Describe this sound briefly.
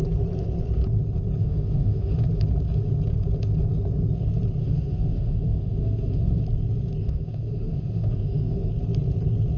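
Steady, muffled rumble of a gravel bike's tyres rolling over a dirt-and-gravel road, the road vibration picked up by a bike-mounted GoPro.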